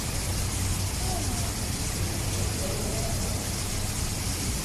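Steady background hiss and low hum with faint, distant voices of people talking.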